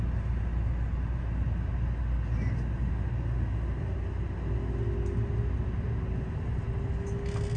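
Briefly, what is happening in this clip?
A local train running.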